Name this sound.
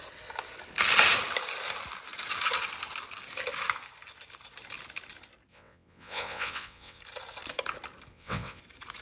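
debris pouring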